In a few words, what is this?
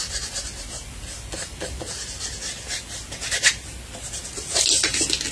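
ink blending tool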